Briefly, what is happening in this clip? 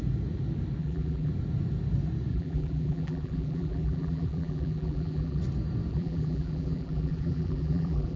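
Cabin noise inside a Boeing 747-8 on final approach with flaps extended: a steady low rumble of airflow and engines, with a faint high engine whine that rises slowly.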